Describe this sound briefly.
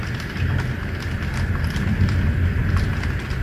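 Heavy rain falling, with scattered sharp ticks of drops striking close by over a steady wash of rain and an uneven low rumble.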